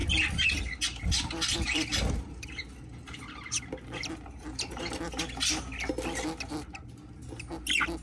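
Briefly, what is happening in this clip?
Budgerigar hen chirping and chattering in short bursts while she shuffles about on wood shavings in a nest box, with scattered scratchy rustles and clicks.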